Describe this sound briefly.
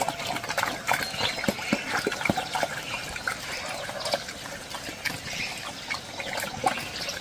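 Pigs slurping and lapping water from a concrete trough, with many small wet splashes and clicks.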